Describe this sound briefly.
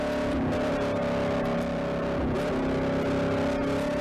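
Aprilia Tuono V4 motorcycle's V4 engine pulling under throttle.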